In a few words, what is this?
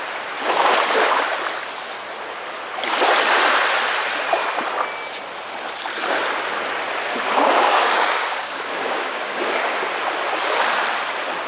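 sea waves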